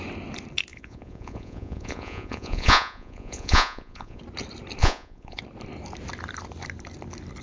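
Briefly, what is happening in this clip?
Bubble gum chewed close to the microphone with small wet smacks, broken by loud, sharp gum pops.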